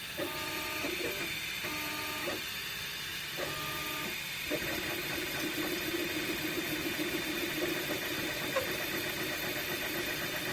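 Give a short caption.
MakerBot Replicator 2 desktop 3D printer running a print: a steady hum from the extruder fan and motors.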